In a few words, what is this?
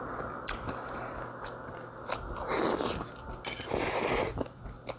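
noodle slurping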